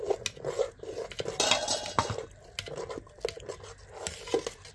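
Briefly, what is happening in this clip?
A long metal spoon stirring rice and milk in a large metal cooking pot, scraping and clinking against its sides.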